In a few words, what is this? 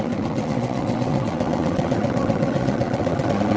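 embroidery machine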